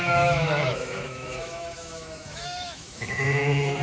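Ewes and lambs bleating, about four calls one after another with some overlap, one of them short and higher in pitch near the end.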